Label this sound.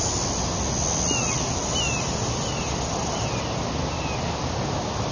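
bird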